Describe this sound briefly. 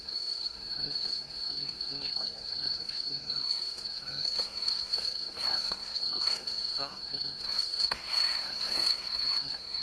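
Insects chirping steadily in a rapid, pulsed high-pitched trill, with occasional faint clicks and rustles.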